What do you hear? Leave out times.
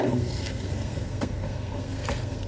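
A person eating close to the microphone.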